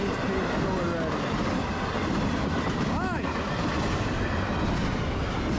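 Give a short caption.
Norfolk Southern intermodal freight train's double-stack well cars rolling past close by: a steady, loud rumble and clatter of steel wheels on the rails.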